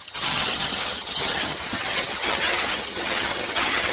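Clear plastic wrapping and tissue paper rustling and crinkling as a wrapped parcel is handled, in uneven surges of crackle.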